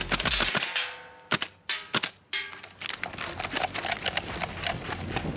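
Gas blowback airsoft rifle firing, with BBs smacking into wood: a few single shots between about one and a half and two and a half seconds in, then a fast run of shots and hits.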